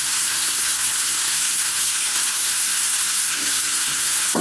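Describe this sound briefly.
Pork ribs sizzling steadily on a hot electric grill plate while they are basted with teriyaki sauce.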